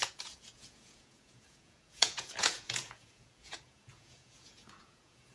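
A deck of oracle cards being shuffled by hand: quick papery card strokes in short runs, the loudest run about one and a half seconds in, then quieter toward the end.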